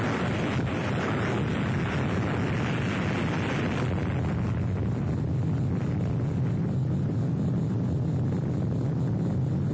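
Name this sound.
roar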